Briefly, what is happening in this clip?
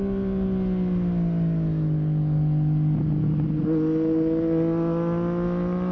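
Yamaha MT-09 SP's 847 cc three-cylinder engine through an Akrapovic Carbon racing exhaust, rising and falling in pitch as the rider accelerates, rolls off and changes gear.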